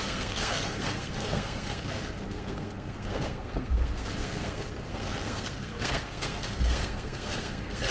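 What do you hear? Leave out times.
A steady rushing noise throughout, with a few knocks and a couple of low thumps as things are moved about on the bottom shelves of a pantry.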